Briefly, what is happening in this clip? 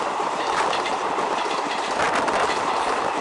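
A WDP4D diesel locomotive hauling an express passenger train at speed.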